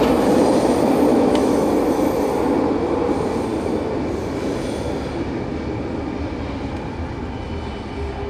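SkyTrain metro train pulling out of an underground station platform, its running noise fading steadily as it leaves. A steady hum comes in near the end.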